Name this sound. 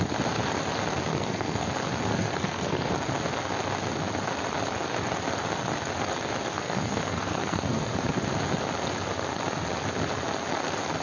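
rain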